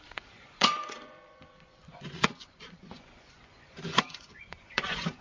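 Kitchen knife knocking on a wooden cutting board while cutting vegetables: four sharp knocks about a second and a half apart. The first is followed by a brief metallic ring.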